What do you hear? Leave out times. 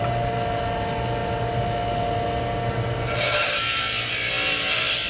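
DeWalt bench grinder running with a steady hum.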